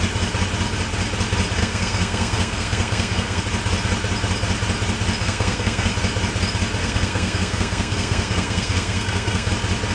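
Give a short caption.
1985 Ford Mustang GT's 5.0-litre V8 idling steadily through its stock exhaust during warm-up from a cold start after two months of standing, a slow, even rumble.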